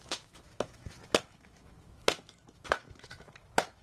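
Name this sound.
wood chopping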